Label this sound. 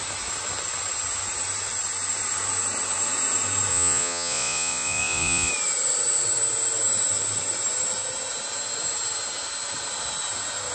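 angle grinder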